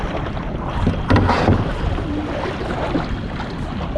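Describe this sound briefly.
Kayak paddle strokes splashing through choppy sea water, with wind buffeting the microphone.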